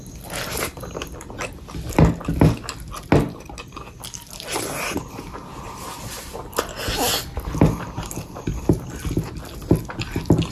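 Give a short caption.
A person eating close to the microphone.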